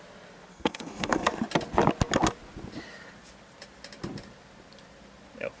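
Handling noise: a quick run of knocks and clicks lasting about a second and a half, starting about a second in, as the electric guitar is set down and the camera is moved around it. After that only faint scattered ticks.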